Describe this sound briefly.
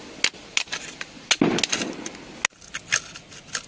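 A thin pick poking and scraping through wet gravel and mud, with small sharp clicks as it knocks against pebbles and crystals.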